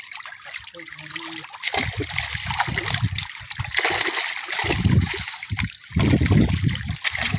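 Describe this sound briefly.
Water splashing and churning as a dense crowd of grouper (lapu-lapu) thrashes at the surface of a net cage, with a hand net scooping through them.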